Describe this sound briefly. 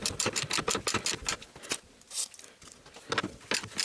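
Ratchet wrench clicking in quick runs as the stabilizer bar bushing bracket bolts are turned, among clinks and knocks of metal tools and parts being handled.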